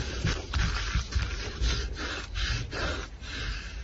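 Fingertips rubbing and pressing release paper flat over a double-sided-adhesive diamond-painting canvas: faint soft brushing with several light taps, mostly in the first two seconds.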